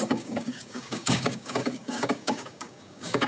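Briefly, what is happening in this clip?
Power drill in a drill stand boring into a plywood disc with a Forstner bit.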